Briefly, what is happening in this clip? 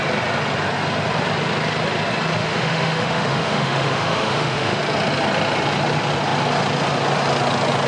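Column of M1 Abrams tanks driving past: the steady whine of their gas-turbine engines over the noise of the tracks on the road.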